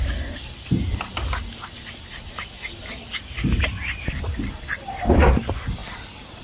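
Hands working a ball of paratha dough in dry flour in a plastic bowl: faint scraping and rubbing with scattered light ticks and a few soft thumps, the loudest about five seconds in.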